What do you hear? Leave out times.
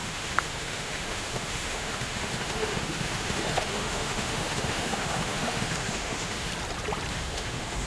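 Water pouring in a thin stream from a stone lion-head fountain spout into a pool, splashing steadily.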